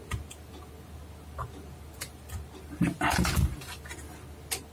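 Handling noise from a circuit board and small tools during hand-soldering: a few scattered light clicks and taps, with a louder brief scuffle about three seconds in.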